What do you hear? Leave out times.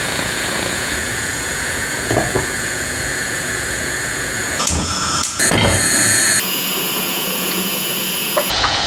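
Kitchen cooking sounds.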